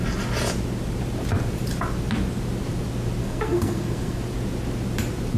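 A few scattered sharp clicks and taps from hands handling a small quadcopter and its wires and connectors, over a faint steady low hum.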